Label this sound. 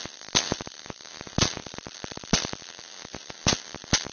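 MIG welder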